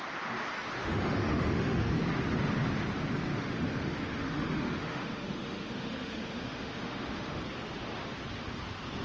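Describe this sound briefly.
Heavy downpour pouring steadily, with water streaming off the edge of a veranda awning.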